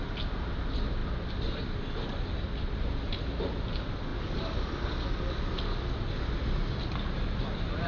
Heping Rd., Minxiong Township - Outside the station
Outside the station, The sound of the kitchen, Dog barking, Traffic sound